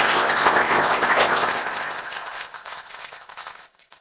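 Audience applauding. The clapping thins out over the last couple of seconds and ends with a few scattered claps.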